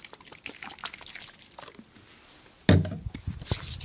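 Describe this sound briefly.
Close-miked soft rustling, crackling and small clicks of hair being handled and styled, irregular throughout.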